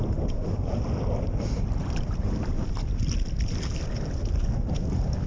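Wind buffeting the microphone in a loud, steady low rumble, with small waves lapping at the shore. Footsteps on wet gravel and slush come in as short crunches over the middle seconds.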